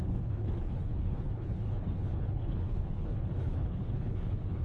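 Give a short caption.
Western Star tipper truck's diesel engine droning steadily at highway cruise under a full load, heard from inside the cab together with road noise.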